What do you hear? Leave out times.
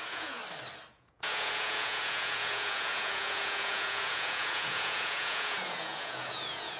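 Bosch electric drill, clamped on the bench, running steadily with a polishing wheel in its chuck as a small metal weight is held against the spinning wheel.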